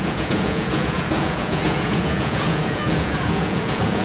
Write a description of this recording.
An extened recording of a drum corp performing on the castles terrace while other performer throw and juggle with flags accompanied by some audience reactions. Recorded during the annual medieval festival of the castle. Vianden, Schlossterrasse, Trommler, Eine längere Aufnahme von Trommlern, die auf der Schlossterrasse auftreten, während andere Künstler mit Flaggen jonglieren, einige Zuschauerreaktionen. Aufgenommen während des jährlichen Mittelalterfestes im Schloss. Vianden, terrasse du château, joueurs de tambours, Un long enregistrement d’un groupe de joueurs de tambour sur la terrasse du château tandis que d’autres artistes jonglent avec des drapeaux accompagnés par les réactions du public. Enregistré lors du festival médiéval annuel au château. Project - Klangraum Our - topographic field recordings, sound objects and social ambiences